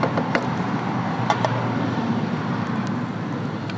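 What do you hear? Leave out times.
Pot of lamb broth bubbling on a wood-fired barrel stove, with scattered metal clinks from the ladle and lid.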